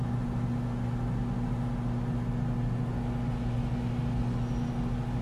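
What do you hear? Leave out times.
A steady low electrical hum runs throughout.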